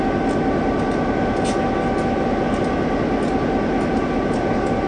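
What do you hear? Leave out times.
HO-scale model train running.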